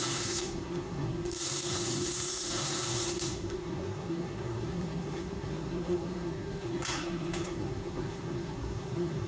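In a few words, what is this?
welder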